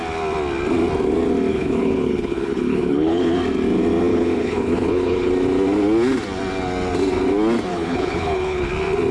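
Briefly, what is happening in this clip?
Dirt bike engine running hard on a trail ride, the revs rising and falling over and over as the throttle is rolled on and off, with a few brief drops where the rider lets off.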